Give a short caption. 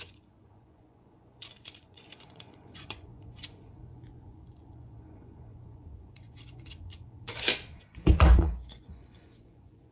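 Handling noise from a two-blade Buck 381 trapper pocketknife and a steel tape measure: scattered small clicks and ticks.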